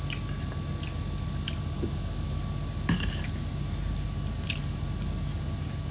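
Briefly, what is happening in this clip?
Hand-eating sounds: chewing, and fingers squishing and mixing rice with bamboo shoot stew and fried chicken on a plate.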